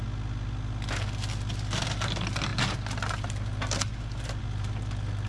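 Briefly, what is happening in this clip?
Kubota KX057-5 mini excavator's diesel engine running steadily. Over it come repeated sharp cracks, knocks and crashes, in several clusters, as the bucket breaks up and shoves wooden boards and sheeting.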